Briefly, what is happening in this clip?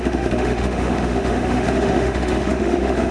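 Midget race car engine heard onboard from the cockpit, running steadily at an even pace without big revs.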